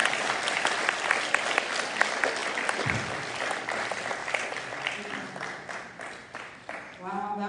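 Audience applauding, the clapping dense at first and thinning out after about five seconds, with voices starting up near the end.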